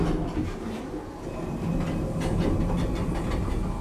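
2000 Thyssen passenger elevator: a loud clunk, then a steady rumbling and rattling from the car and its sliding doors as the doors open, with a second clunk near the end.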